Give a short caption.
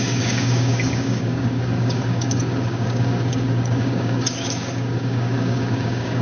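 Cold water running from a lab-sink faucet onto a penny held in metal tongs and splashing into the sink, quenching the penny after flame heating.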